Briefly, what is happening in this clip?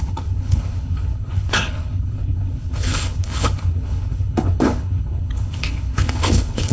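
Slime being squeezed out of plastic tubs into a stainless steel bowl.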